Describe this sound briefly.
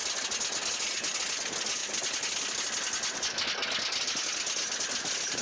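Train of the GCI wooden roller coaster White Lightning running on its track, heard from the back row: a loud, rapid clattering rattle over a steady rush of noise.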